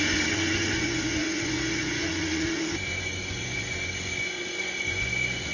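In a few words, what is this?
blender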